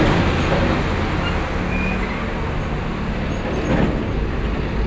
瑞芳區海濱里, New Taipei City - Traffic Sound
Standing on the roadside, Traffic Sound, Very hot weather
Sony PCM D50+ Soundman OKM II